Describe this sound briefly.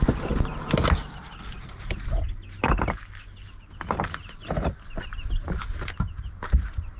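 Rough stones knocking and clacking as they are set on a stone wall, in sharp separate knocks at irregular intervals, with a chicken clucking.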